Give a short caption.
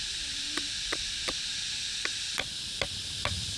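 Campsite work sounds over a steady high hiss.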